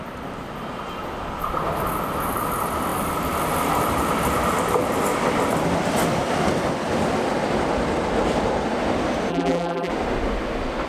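Korail electric locomotive running light past the platform: a steady rumble of wheels on rail that swells about a second in, with a steady whine for several seconds while it is closest, then easing a little as it moves away.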